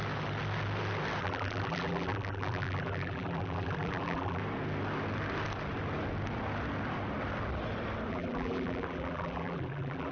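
Two Supermarine Spitfires flying overhead in formation, their V12 piston engines giving a loud, steady drone whose pitch rises slightly near the end.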